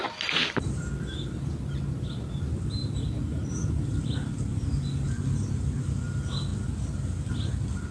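Low rumble of wind and rifle handling while aiming. About eight seconds in, a single sharp air rifle shot with a brief metallic ring.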